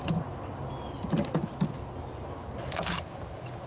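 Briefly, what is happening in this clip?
Chef's knife cutting small peppers on a wooden cutting board: a few irregular taps and knocks.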